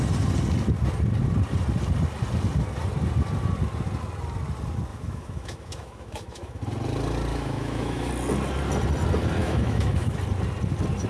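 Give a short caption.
A Honda 125 cc Cub's single-cylinder four-stroke engine running under way, with wind buffeting on the microphone. The engine note rises and falls several times as the bike speeds up and slows down.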